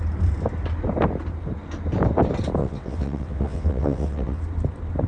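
Sport-fishing boat's engine running with a steady low drone, under irregular rushes of wind and churning water from the wake.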